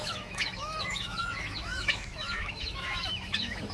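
Many caged birds calling over one another: a dense run of short overlapping chirps, over a low background rumble.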